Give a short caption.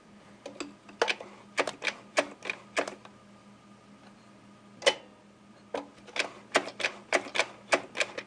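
Sewing machine mechanism giving sharp clicks in short irregular runs as the needle is worked through its positions, checking that it now clears the metal on all sides.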